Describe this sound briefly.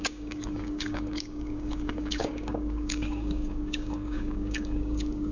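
Close-up gnawing and chewing of meat and cartilage off pork bone pieces.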